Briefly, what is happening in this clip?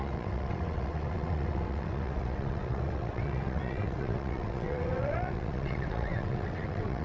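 Steady low rumble of a car moving slowly, heard from inside the cabin, with faint, indistinct voices and effects in the background.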